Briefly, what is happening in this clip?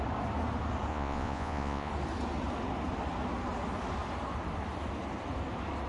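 Steady noise of heavy traffic on a busy multi-lane highway, with a deep low rumble throughout.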